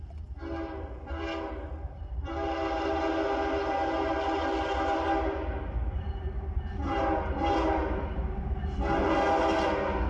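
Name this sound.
freight train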